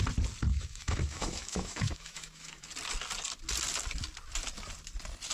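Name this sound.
footsteps on gravel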